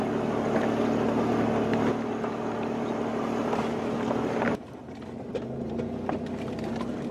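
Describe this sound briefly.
Four-wheel-drive vehicle's engine running steadily at crawling speed on a rocky dirt track, heard from inside the cab.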